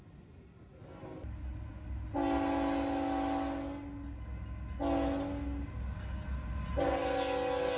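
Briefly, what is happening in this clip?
GE diesel freight locomotives passing, their engines rumbling low.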